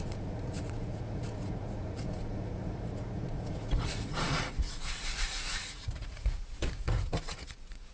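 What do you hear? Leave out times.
Small handling sounds of filling bread dough with bean paste.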